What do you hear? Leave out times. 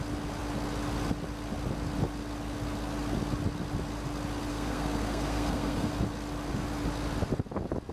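Older outdoor air-conditioner condensing units running: the fan blowing air through the top grille over a steady motor and compressor hum.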